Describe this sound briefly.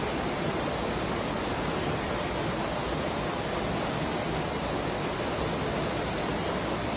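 Bottling line machinery and bottle conveyors running: a steady, even machine noise with a thin high tone held throughout.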